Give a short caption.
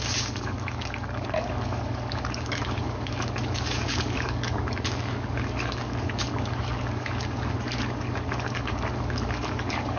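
Chicken broth simmering in a stainless steel pot over a steady low hum, with faint crackling bubbles.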